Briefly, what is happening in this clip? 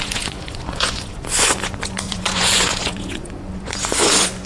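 Biting into and chewing a soft-roll sandwich filled with crisp lettuce and chicken, crunching in several bouts, with the paper wrapper crinkling.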